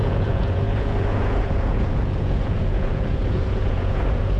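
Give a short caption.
Polaris RZR XP Turbo side-by-side driving on a dirt trail, heard from on board.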